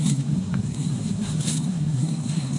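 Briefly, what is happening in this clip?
Scattered small crackles and rustles of dry leaves and pine needles as a puppy chews and shifts about on the ground, over a steady low rumble.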